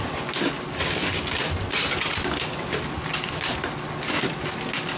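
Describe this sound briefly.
Aluminium foil crinkling and crackling in short, irregular bursts as it is peeled open by hand from around a baked potato.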